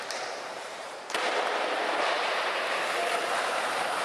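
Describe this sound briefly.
Skateboard wheels rolling over a smooth concrete floor inside a large metal warehouse, with the sharp slaps and knocks of board pops and landings scattered through, and some voices.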